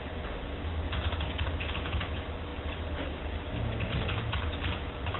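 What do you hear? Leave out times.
Typing on a computer keyboard.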